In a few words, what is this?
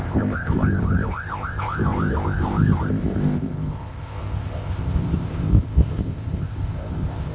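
police siren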